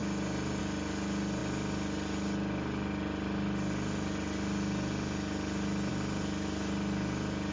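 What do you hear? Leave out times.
Small air compressor running steadily with a rhythmic pulsing hum, while a paint sprayer hisses as it coats a small part.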